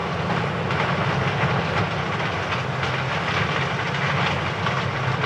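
Coal conveyor belt running: a steady low hum under an even rushing, rattling noise.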